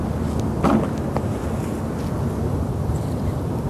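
Steady low rumble of street traffic in the open air, with a faint short sound about a second in.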